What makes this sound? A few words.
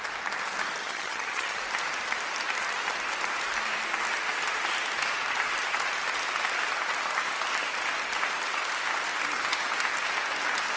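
applause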